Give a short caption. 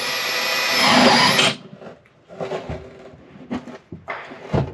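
Cordless drill with a hole saw cutting through a wooden floor.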